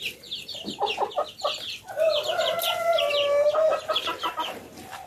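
A flock of half-grown chicks cheeping with rapid, high chirps and lower clucks. Around the middle one bird gives a longer drawn-out call.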